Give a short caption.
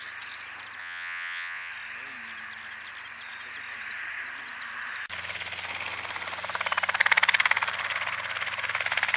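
A radio-controlled scale model helicopter hovering, its motor and rotor running with a steady hum and fast even chopping.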